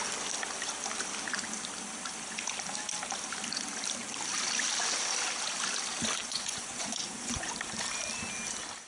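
Calm seawater lapping and trickling against a sea kayak's hull, with many small splashes and clicks and a few soft knocks.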